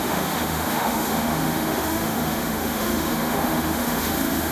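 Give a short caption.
Air ambulance helicopter running on the pad with its rotor turning: a steady, even beat from the rotor under a high turbine whine.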